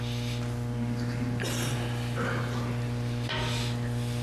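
Steady electrical hum from the church sound system, with the soft rustle of a congregation sitting down and a single sharp click about three and a half seconds in.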